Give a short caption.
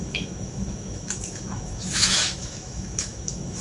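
Close-up mouth sounds of biting into a milk pie.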